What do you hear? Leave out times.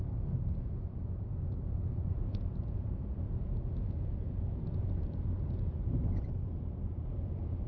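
A steady, loud low rumble, heaviest in the bass.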